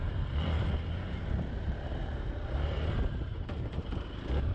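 Motorcycle engine running while being ridden, its low note swelling and easing off every second or two as the throttle opens and closes, over a steady rushing noise.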